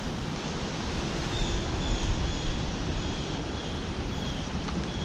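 Outdoor ambience: a steady low rumble with faint, short high chirps repeated every half second or so, a small bird calling.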